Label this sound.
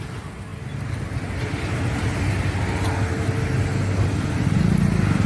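vehicle engine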